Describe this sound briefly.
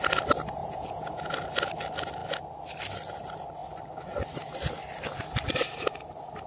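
Crinkly crackling and clicking of a stiff plastic boot-shaped container being handled and squeezed by hand. The crackling comes in several short bouts.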